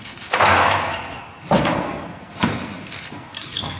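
Squash rally: four sharp cracks of racket and ball on the court walls, about a second apart, each echoing away in the hall, with a brief high squeak of shoes on the court floor near the end.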